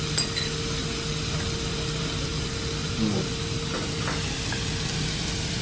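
Kimchi fried rice sizzling in a cast-iron skillet on a tabletop burner: a steady frying hiss, with a sharp click of utensils about half a second in and a couple of faint clinks later, over a steady hum.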